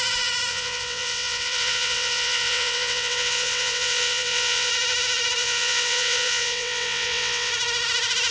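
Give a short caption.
Homemade quadcopter drone hovering overhead: a steady whine from its motors and propellers.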